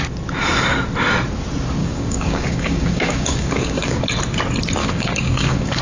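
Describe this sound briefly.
Close-miked chewing and biting of soup dumplings (xiaolongbao), with many small mouth clicks and smacks.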